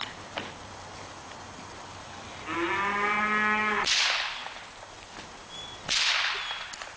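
Two sharp whip cracks about two seconds apart. They come just after a low, drawn-out animal call about a second long.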